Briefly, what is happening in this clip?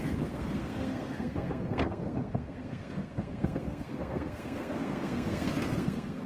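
Freight train of empty intermodal well cars rolling past close by.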